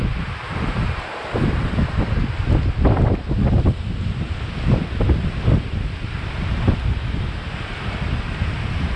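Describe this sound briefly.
Wind buffeting the microphone over surf breaking on the beach, gusting up and down.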